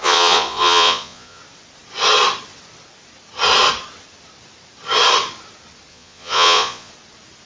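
A man's short, forceful breaths as he bends forward in a warm-up, one about every second and a half, the first one doubled.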